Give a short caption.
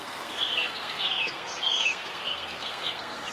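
Many small birds singing and calling, with chirps and trills throughout, over a steady rush of stream water.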